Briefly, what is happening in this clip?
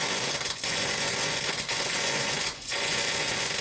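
MIG welding arc running steadily as a bead is laid on a steel truck suspension bracket.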